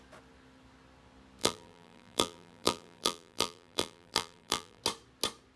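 Steel hammer striking a punch held against the hub of a drum brake, about eleven ringing metal-on-metal blows that begin about one and a half seconds in and quicken to about three a second.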